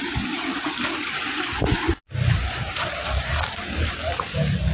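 Steady hiss of trickling water with a few light clicks and rustles; the sound drops out for a moment about two seconds in.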